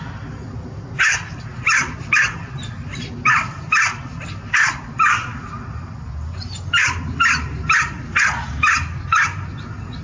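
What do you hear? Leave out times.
Canine barking.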